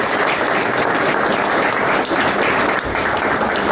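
Audience applauding steadily, many hands clapping at the end of a lecture.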